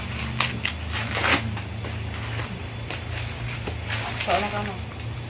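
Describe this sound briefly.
Dry corn husks being torn off dried ears of corn by hand: irregular crackling, rustling and sharp clicks throughout.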